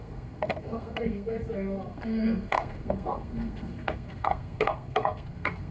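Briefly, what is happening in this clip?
A spoon clicking and scraping against a clear food container while someone eats.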